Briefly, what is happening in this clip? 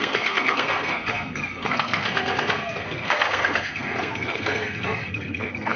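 Excavator tearing down a concrete house: a steady, rapid rattle and clatter of concrete and debris breaking and falling, over the running engine.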